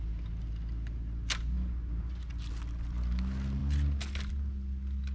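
Pole segments of a folding camp chair clicking as they are fitted together: a few sharp clicks. Under them runs a steady low engine rumble that swells and shifts in pitch about three and a half seconds in and is the loudest sound.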